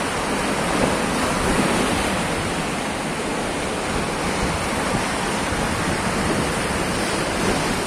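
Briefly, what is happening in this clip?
Sea surf washing over a flat rock shelf and breaking against its edge.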